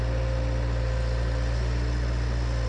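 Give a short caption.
Gehl skid steer's engine running steadily under work while it backs and turns through mud.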